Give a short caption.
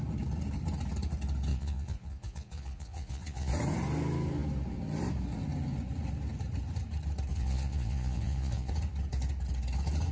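Monster truck engine running and revving up and down as the truck is driven slowly, with a few brief dips in the sound.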